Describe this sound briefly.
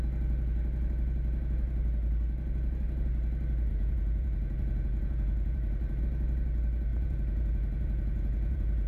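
Ducati Scrambler 1100's air-cooled L-twin idling steadily through an Akrapovic Slip-On Line titanium exhaust, with a low, even note.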